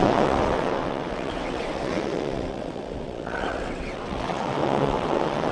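Small surf breaking and washing up the sand, swelling twice, with wind buffeting the microphone.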